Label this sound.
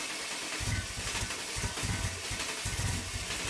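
car engine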